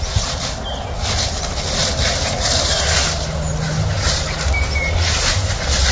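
Outdoor paddock ambience: a low wind rumble on the microphone with intermittent rustling, and two faint short bird chirps, about half a second in and about four and a half seconds in.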